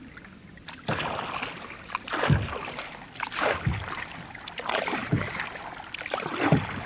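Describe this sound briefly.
Paddle strokes through floodwater from a small boat.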